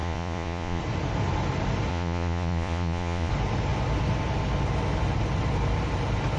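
Semi-truck engine and tyre noise heard inside the cab at highway speed: a steady low rumble.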